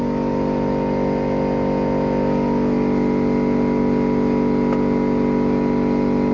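An engine or motor running steadily, with an even hum over a fast low pulsing and a faint tick about four and a half seconds in.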